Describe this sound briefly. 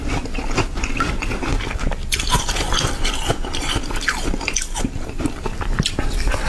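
A person biting into and chewing a slab of frozen green slush ice: steady crunching made up of many quick, sharp cracks.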